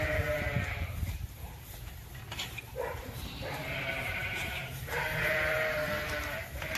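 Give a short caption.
A flock of sheep, ewes and young lambs, bleating over and over, with many calls overlapping one another throughout.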